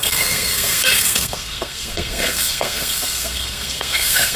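Metal ladle knocking and scraping against a wok while beaten egg is stirred, with a few sharp clacks about a second apart over a light sizzle of the egg frying in oil.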